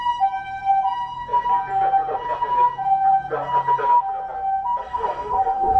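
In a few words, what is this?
ambulance siren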